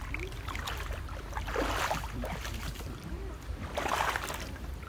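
Footsteps wading through a shallow rocky stream: two splashing steps about two seconds apart.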